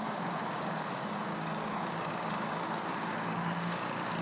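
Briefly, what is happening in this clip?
Radio-controlled scale model Demoiselle aircraft's motor droning steadily in flight.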